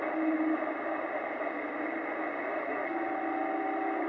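Lafayette HB-600 CB radio receiver giving out band noise (static) from its speaker as the channel selector is stepped from one channel to the next. Steady whistling tones come and go in the noise, one early on and a pair of them about three seconds in.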